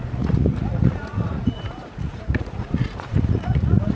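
People's voices talking and calling over irregular knocking steps on a stony trail, the sound of a group trekking on foot with ponies.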